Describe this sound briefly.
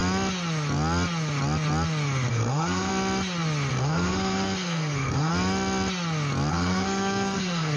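Small two-stroke engine of a 25 cc Shindaiwa 250 brush cutter, revved up and down by hand about a dozen times in a row, with one longer hold at high revs.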